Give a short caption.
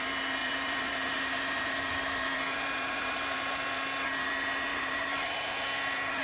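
Wagner electric heat gun running steadily, shrinking heat-shrink tubing over a plug-and-socket cable joint.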